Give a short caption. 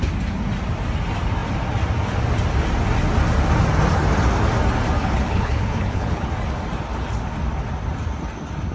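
Passenger coaches of a train running past close along the platform.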